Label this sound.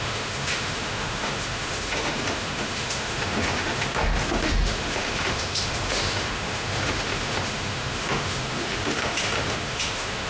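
water tap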